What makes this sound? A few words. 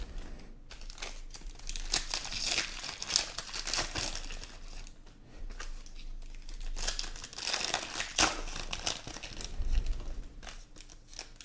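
card pack wrapper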